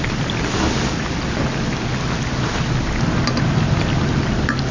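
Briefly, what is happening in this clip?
Breaded cheese croquettes deep-frying in a vat of oil: a steady sizzle of bubbling oil, broken now and then by sharp knocks.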